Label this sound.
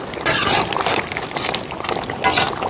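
ladle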